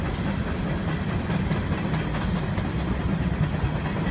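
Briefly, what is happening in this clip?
Freight train cars rolling past, their steel wheels running on the rails with a steady, low-weighted noise that holds level throughout.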